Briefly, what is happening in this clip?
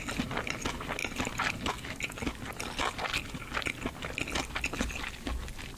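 Close-miked eating of spicy buckwheat makguksu noodles: wet chewing and mouth clicks.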